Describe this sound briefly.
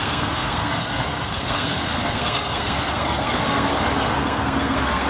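Shantui SD16 crawler bulldozer running steadily as it works.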